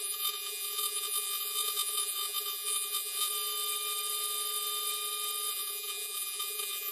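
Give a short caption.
Dremel rotary tool running at steady high speed, drilling window holes in a model's hull, with a steady high whine.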